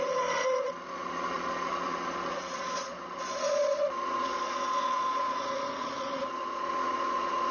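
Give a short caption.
Carbide-tipped turning tool cutting dense mesquite spinning on a wood lathe: a continuous scraping hiss that swells and eases as the tool is pushed into the wood, over a steady whine from the running lathe.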